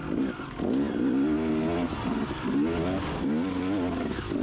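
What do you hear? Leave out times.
KTM enduro dirt bike engine running under load, its revs rising and falling constantly as the rider works the throttle over rough ground.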